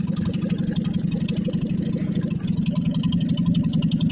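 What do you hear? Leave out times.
Land Rover Series I engine running steadily on a workshop test stand, its carburettor fed by hand with fuel poured from a bottle.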